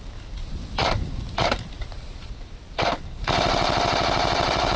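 A&K PKM airsoft electric machine-gun replica firing: three single shots, then a long fully automatic burst from about three and a half seconds in, its fast, even rattle carrying a steady gearbox whine.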